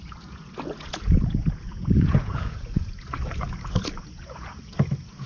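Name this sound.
canoe paddle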